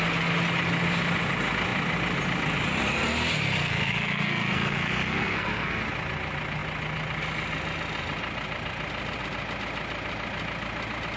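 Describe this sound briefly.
Road traffic: steady engine and tyre noise, with heavy vehicles passing close.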